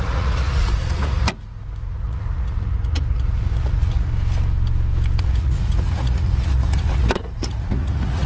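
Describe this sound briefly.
Subaru Impreza 2.5RS wagon's 2.5-litre flat-four running through a Tsudo N1 catback exhaust, heard from inside the cabin while driving.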